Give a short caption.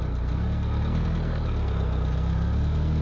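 Sporting trials car engine running at low revs on an onboard camera as the car climbs a grassy slope, with the revs rising and falling briefly now and then.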